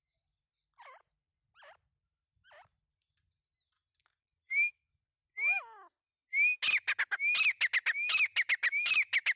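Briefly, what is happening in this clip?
Grey francolin calling. A few short, separate call notes come first.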